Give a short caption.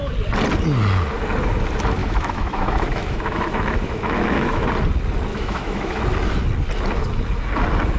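Wind buffeting the microphone of a camera on a mountain bike while it rides fast down a packed-dirt trail, with the rushing and rolling noise of the ride.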